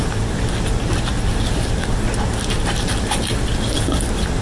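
Silicone spatula stirring thick powdered-sugar glaze in a glass measuring cup: faint, irregular scraping and clicking against the glass.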